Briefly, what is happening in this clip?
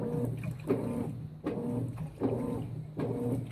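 Consul 16 kg top-load washing machine agitating a soaked duvet on its duvet cycle.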